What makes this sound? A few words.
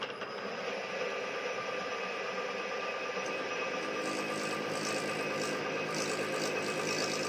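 lathe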